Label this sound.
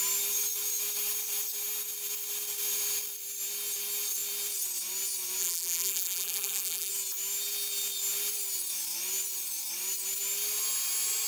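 rotary tool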